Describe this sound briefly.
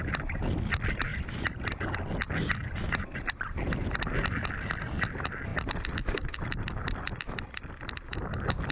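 Mountain bike clattering over rough ground in a race: a dense, irregular run of quick knocks and rattles over a steady low rumble.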